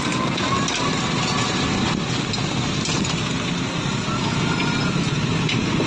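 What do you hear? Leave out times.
Road and traffic noise heard from inside a moving electric tricycle on a wet street: steady tyre and road noise with scattered light clicks and rattles.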